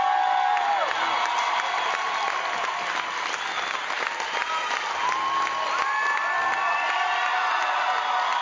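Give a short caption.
Concert audience cheering, whooping and applauding, a dense mix of clapping and shouts that runs without a break.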